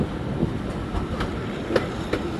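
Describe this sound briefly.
Class 52 Western diesel-hydraulic locomotive D1015 hauling its train on the move, its twin diesel engines running steadily under the wheel noise.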